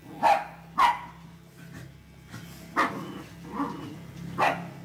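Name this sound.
dog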